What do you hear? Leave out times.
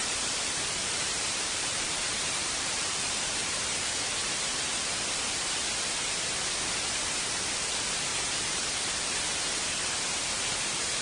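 Loud, steady static hiss like white noise, with no other sound standing out.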